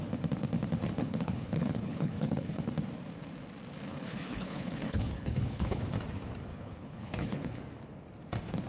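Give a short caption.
Aerial fireworks.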